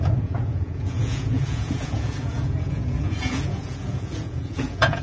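Soft rustles and light clicks as chopped onion is sprinkled onto a paper bowl of chaat and a plastic spoon is set in it, over a steady low hum. One sharp click near the end.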